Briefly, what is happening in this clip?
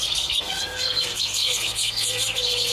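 Many birds chirping busily together: a dense run of quick, high chirps overlapping without pause, with a few lower calls scattered through.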